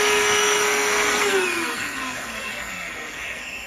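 Grundig VCH 9631 cordless stick vacuum running with a steady motor whine, switched off about one and a half seconds in; the whine then falls in pitch and fades as the motor winds down.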